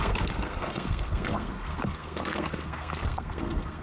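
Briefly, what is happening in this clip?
Kayak paddling on choppy lake water: irregular splashes and drips from the paddle blades and water lapping at the hull, with wind rumbling on the microphone.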